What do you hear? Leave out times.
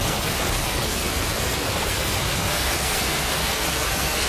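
Steady rain noise, an even hiss spread from low to high pitch with no single drops or other sounds standing out.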